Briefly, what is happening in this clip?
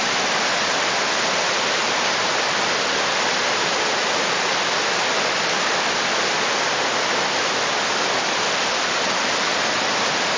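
A cascading waterfall swollen by several inches of rain, its water rushing steadily down the rocky stream bed as an even, loud hiss of white water.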